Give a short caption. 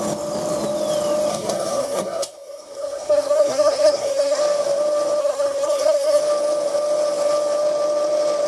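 Sieg SC2 mini lathe running fast with a steady motor whine while a parting tool cuts into a spinning metal bar.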